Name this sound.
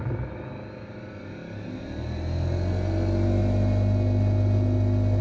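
bench grinder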